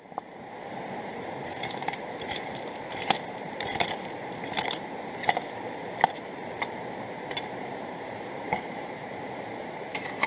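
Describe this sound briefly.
Steady rush of a river, with scattered sharp clicks and knocks of a rock hammer and stones as gravel is dug out of the bank.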